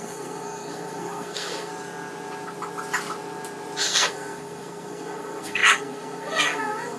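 Male Eclectus parrot giving a string of short calls and mimicked sounds, the loudest about five and a half seconds in, with a wavering call just after. A refrigerator hums steadily underneath.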